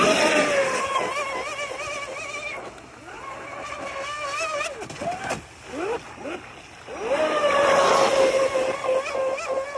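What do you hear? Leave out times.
Radio-controlled speedboat's motor running at high revs as it races across the water.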